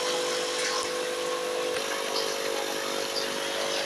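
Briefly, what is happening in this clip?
Steady hum of aquarium pumps and filters, with an even hiss above it. The hum's pitch shifts slightly a few times, and there are a couple of light clicks.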